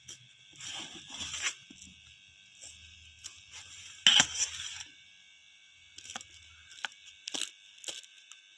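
A sharp knife cutting through a cooked pizza, with several separate slicing strokes and short clicks and scrapes of the blade against the plate beneath. The loudest stroke comes about three and a half seconds in.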